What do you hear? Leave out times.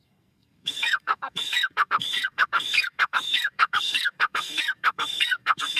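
Grey francolin calling.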